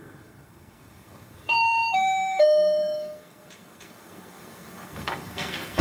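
Door intercom chime ringing three descending notes, each about half a second apart, the last one ringing out for nearly a second. Near the end comes a single thump.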